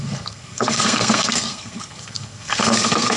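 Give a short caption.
Crumbly goat manure scraped and pushed by hand from a plastic dipper into the narrow mouth of a plastic jerry can.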